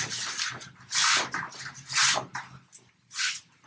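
Rustling and scuffing from martial-arts uniforms and bare feet shuffling on a foam mat, in four short swishes about a second apart as the arm is pulled and the feet slide, over a faint low hum.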